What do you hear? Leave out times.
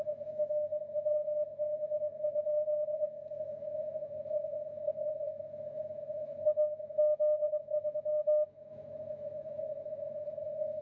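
Shortwave receiver in CW mode on the 80 m band: noisy hiss squeezed through a narrow filter into a steady tone around 600 Hz, with a weak Morse code signal in the noise.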